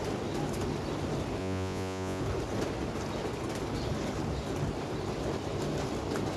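Steady rain falling, with scattered sharp drops tapping through it.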